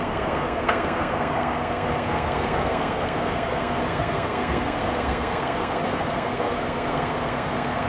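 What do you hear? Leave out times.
Steady rumble and electrical hum of Japanese electric commuter trains (JR 211 and 313 series) at a station platform.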